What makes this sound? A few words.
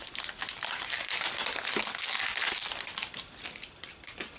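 foil wrapper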